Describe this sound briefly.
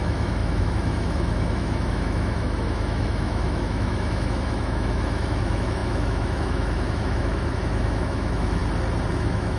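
An engine running steadily at a constant speed, a low hum that does not change.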